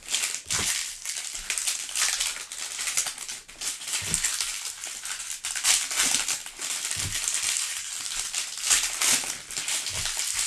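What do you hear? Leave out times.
Foil wrappers of Panini Select soccer card packs crinkling and tearing as the packs are handled and ripped open. The crinkling comes in irregular stretches.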